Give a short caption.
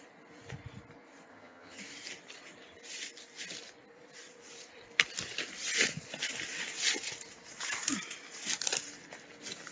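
Footsteps through dry grass and undergrowth.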